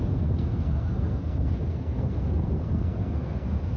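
Wind buffeting the microphone, a steady low rumble, over the engines of slow-moving cars passing close by.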